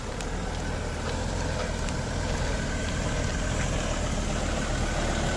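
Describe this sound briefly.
Ford Ranger pickup's engine running at low speed as it crawls up a gravel track, growing steadily louder as it draws near.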